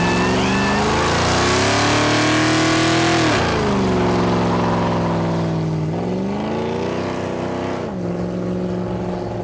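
Dodge Charger V8 doing a burnout: the engine revs climb for about four seconds over the hiss of spinning tyres, then the revs drop and hold high, dipping again about five and a half and seven and a half seconds in.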